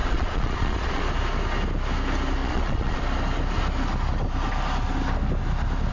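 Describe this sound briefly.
Diesel engines of heavy-haul tractor trucks running as they pull a Cat 797F mining dump truck on modular trailers, a steady rumbling drone with wind noise.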